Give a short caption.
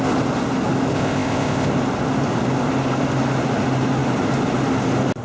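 A boat motor running steadily under wind and water noise, with a low, even hum.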